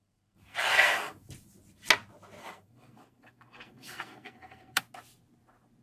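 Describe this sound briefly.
Small magnetic balls clicking and snapping together as they are handled, in quick irregular clicks.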